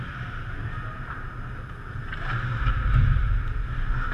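Ice rink sound during hockey play: a steady hiss of skates on ice with a few sharp clicks, and a low rumble that swells about halfway through.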